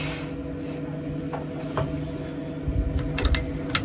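Wood lathe running steadily with a spinning chuck and wooden blank, a low even hum of several tones. A few sharp clicks come about three to four seconds in as a hand-held Jacobs chuck with a drill bit is brought up to the workpiece.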